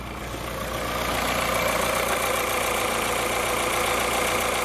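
Electric radiator cooling fan of a Toyota AE111 Corolla Levin running steadily over the engine idling, a constant rush of air with a faint hum; it gets louder about half a second in as it is approached. The fan is still spinning just after the air conditioning, which triggers it, has been switched off.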